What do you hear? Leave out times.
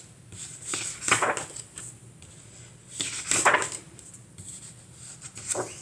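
Pages of a large hardcover comic album being turned and handled.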